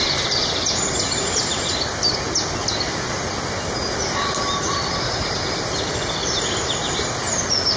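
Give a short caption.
Several small songbirds singing and calling, with many short phrases and fast trills, over a steady outdoor background hiss.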